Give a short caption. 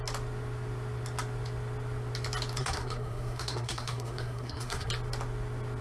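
Typing on a computer keyboard: quick runs of key clicks broken by short pauses, over a steady low hum.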